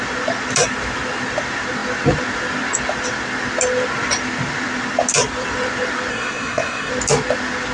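Computer mouse clicking: three sharp clicks, one about half a second in and two more about two seconds apart later on, with fainter ticks in between.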